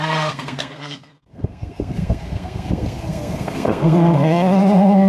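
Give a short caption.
Rally cars at speed on a wet tarmac stage, one after another: turbocharged engines revving hard, with tyre spray hissing.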